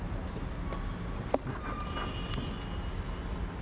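Go-kart engines running in a steady low rumble, with a few light clicks and knocks from the kart, one about one and a half seconds in.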